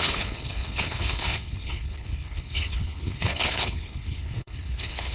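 Dry leaf litter rustling and crackling in short bursts as a hand pushes through leaves on the forest floor, over a steady high hiss and a low rumble.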